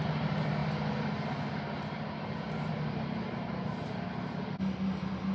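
Steady low hum over a constant rushing background, with no distinct events.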